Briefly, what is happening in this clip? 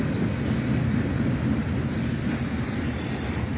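Mixed freight train of tank cars, covered hoppers and gondolas rolling past at speed: a loud, steady rumble of steel wheels on rail, with a brief high hiss now and then.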